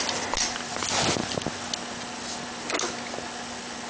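Light clicks and taps from an iPhone being handled and its screen tapped: a sharp click about half a second in, a few faint ticks after it, and another click near the end.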